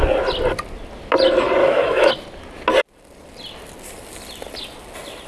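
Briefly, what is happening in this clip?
Kitchen knife chopping soft roasted eggplant on a wooden cutting board.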